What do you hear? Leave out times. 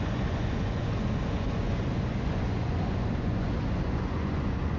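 KTM 1290 Super Adventure's V-twin engine running under way, its note rising and falling a little through the bends, under heavy steady wind noise on the microphone.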